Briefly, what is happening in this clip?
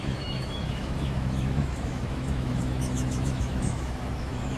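Hummingbirds hovering: a low wing hum that comes and goes.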